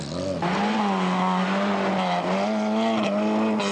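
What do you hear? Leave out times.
Lada rally cars' four-cylinder engines revving hard through a gravel corner, the pitch climbing and dropping with throttle and gear changes.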